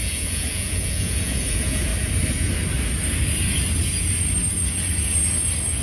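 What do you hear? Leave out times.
Freight cars rolling past close by: a steady low rumble of steel wheels on rail, with thin high wheel squeals coming and going.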